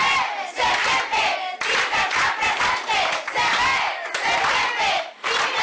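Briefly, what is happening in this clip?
A crowd applauding and cheering.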